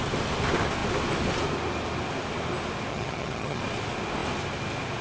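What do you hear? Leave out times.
Cabin noise inside a NABI 416.15 transit bus under way, heard from near the rear.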